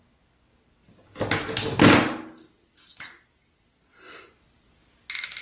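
A short rustle leading into one sharp thump about two seconds in, with a brief ring after it, then a few faint clicks near the end.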